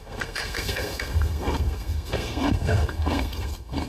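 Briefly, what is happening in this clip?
A pony pulling at and chewing hay.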